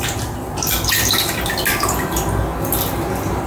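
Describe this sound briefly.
Small wet squelches and drips as fingers pull the guts from a small fish in a basin of water.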